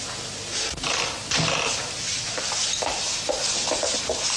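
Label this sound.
door, footsteps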